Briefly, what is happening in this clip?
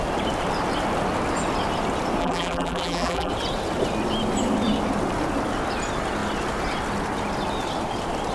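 Steady rumble of tyre and wind noise from a vehicle driving along a road, with scattered short high chirps and ticks throughout.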